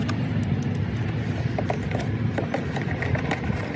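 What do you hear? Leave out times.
Hand screwdriver driving screws into an ATV's plastic front body panel: scattered light clicks and ticks over a steady low background rumble.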